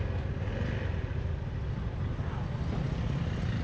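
City street ambience: a steady, low rumble of road traffic and motorbikes, with indistinct voices in the background.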